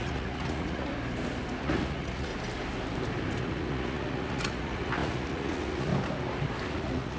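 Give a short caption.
Outdoor flood-cleanup din: a heavy machine's diesel engine runs steadily under scattered scrapes and knocks of shovels and brooms working wet mud, with indistinct voices around.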